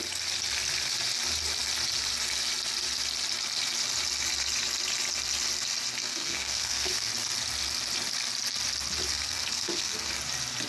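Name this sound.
frying chicken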